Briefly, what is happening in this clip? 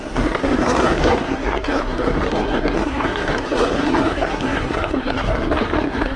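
Gravel bike rolling on tarmac.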